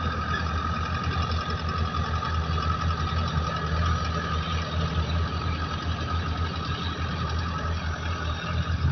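Belarus tractor's diesel engine running steadily under load, pulling a land-leveling blade across a field; a low, even drone.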